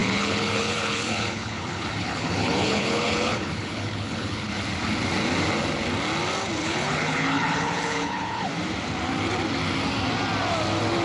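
Several demolition derby cars' engines revving hard at once. Their pitches rise and fall over one another as the cars accelerate, back up and push into each other.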